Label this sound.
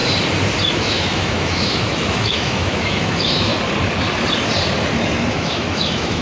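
birds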